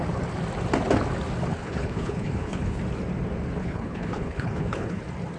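Toilet flushing: water from a Sanit concealed cistern rushes steadily through a Kohler wall-hung bowl, washing away a load of tissue paper, with a brief louder burst about half a second in.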